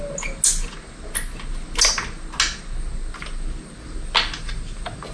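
Metal tool clicks of a 10 mm wrench working a ground bolt in an engine bay. About seven sharp clicks and taps come at irregular spacing, half a second to a second apart.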